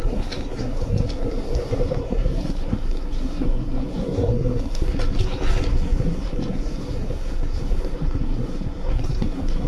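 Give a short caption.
Ship's crane machinery running under load, heard from up in the crane.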